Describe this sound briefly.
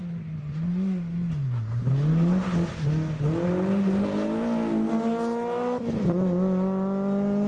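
Rally car engines revving hard as the cars accelerate past one after another, each climbing in pitch and dropping back at every upshift.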